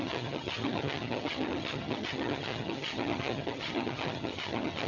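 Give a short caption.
Several parai frame drums beaten with sticks in a fast, even rhythm, with brass hand cymbals clashing over them, loud and unbroken.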